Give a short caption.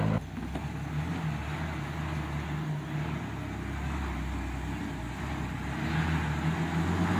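Toyota FJ Cruiser's V6 engine revving under load as it climbs a steep, rutted dirt track.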